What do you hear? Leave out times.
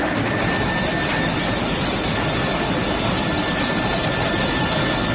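Steady, loud machinery noise from a hot-rolling line for round steel bar fed by an induction furnace.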